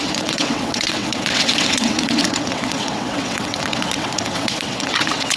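Wood bonfire crackling: sharp, irregular pops and snaps from the burning logs over a steady rush of flame.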